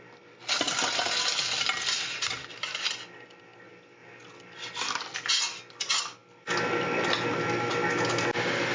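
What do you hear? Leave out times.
Metal chopsticks and a lid clinking and scraping against a thin aluminium ramyeon pot, a few sharp clinks over a steady hiss, in short sections that start and stop abruptly.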